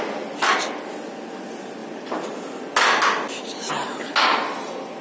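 Metal scaffolding clanking as it is climbed: sharp metallic knocks, one at the start, another under a second in, a quick pair about three seconds in and one more past four seconds, each dying away briefly.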